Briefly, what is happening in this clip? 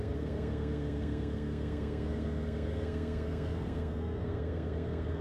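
Onboard sound of an F1000 single-seater's Suzuki motorcycle-derived engine held at steady revs.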